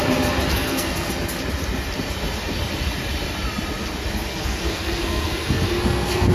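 Double-deck electric commuter train rolling past along the track with a steady rumble. A steady motor tone comes in about four and a half seconds in, and a single thump near the end is the loudest sound.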